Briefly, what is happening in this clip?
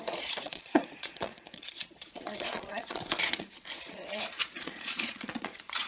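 Foil wrapper crinkling and rustling as it is peeled off a large hollow chocolate egg.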